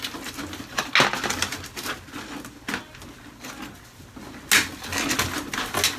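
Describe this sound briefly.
Aluminium foil flex dryer duct being cut and pulled off its wall connection: crinkling foil with irregular sharp metallic clicks and snaps.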